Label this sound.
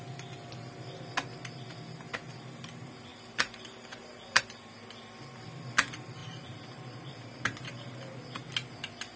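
laptop parts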